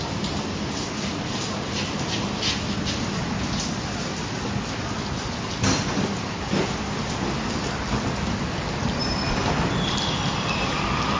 London Borough of Southwark, Greater London, UK - Construction Work at Blackfriars Bridge
1 February